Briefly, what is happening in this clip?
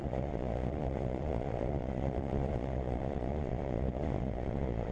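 BMW F800GS motorcycle on the move: a steady wind rush over the microphone, with the bike running underneath.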